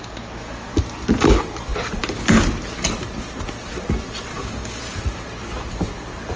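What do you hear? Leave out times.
Cardboard shipping box being opened by hand.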